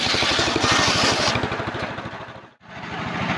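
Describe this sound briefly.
Homemade table circular saw ripping old trembesi (rain tree) logs into slabs, a continuous loud cutting noise over the running drive.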